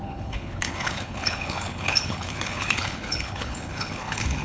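Brass hand-cranked pepper mill grinding peppercorns: a fast run of small crunching clicks that starts about a second in and keeps going.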